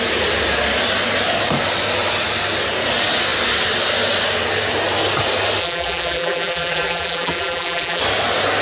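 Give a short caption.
Numatic Henry XL NVR370-11 tub vacuum cleaner running steadily as its floor tool is pushed over a laminate floor, with a steady low hum under the rushing of the suction.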